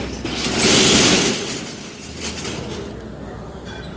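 A rush of engine-like mechanical noise that swells to its loudest about a second in and then fades away.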